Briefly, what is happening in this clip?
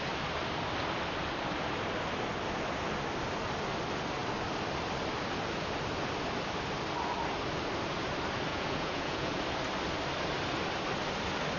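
Steady rush of flowing river water.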